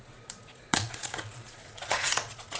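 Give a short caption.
Foil wrapper of a trading card pack crinkling and crackling irregularly as it is handled and torn open.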